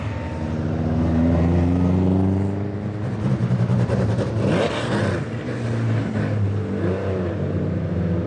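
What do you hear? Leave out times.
Historic race and sports cars passing one after another at speed, their engines revving up and dropping back as they accelerate and change gear. Several engines are heard at once.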